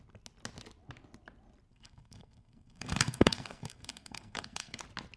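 Crinkly plastic bag of Doritos chips rustling as it is handled: a few scattered crackles, a louder burst of crinkling a little over two and a half seconds in, then more scattered crackles.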